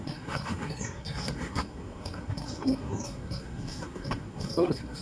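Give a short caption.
Kitchen knife chopping eggplant and drumstick on a plastic cutting board: irregular sharp taps of the blade striking the board. A high, rapidly repeating chirping runs steadily behind it.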